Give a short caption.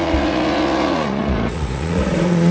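Rebuilt 289 V8 of a 1967 Ford Mustang with a Magnaflow stainless dual exhaust and cross pipe.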